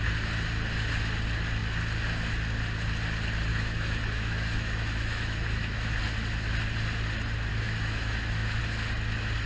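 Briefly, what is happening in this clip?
An inflatable tender boat running steadily at speed: its engine drones under the rush of water and spray along the hull and wind over the boat.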